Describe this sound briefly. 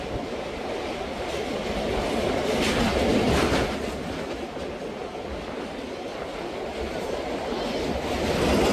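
Express passenger train running at speed, its wheels clattering over the rail joints in a continuous rumble.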